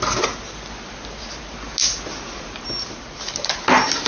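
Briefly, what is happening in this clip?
A sheet of origami paper being folded and creased by hand: faint, scattered rustles, crinkles and light taps.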